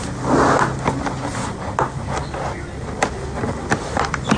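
Snap clips along the sides of an MSI GS40 laptop's bottom cover clicking into place as the cover is pressed down: about seven sharp clicks, several close together near the end, with a short rub of the cover about half a second in.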